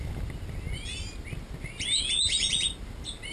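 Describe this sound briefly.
European goldfinches singing.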